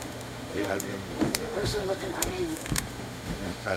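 A few sharp clicks and crackles of a plastic-wrapped compressed T-shirt package being handled, under faint voices in the background.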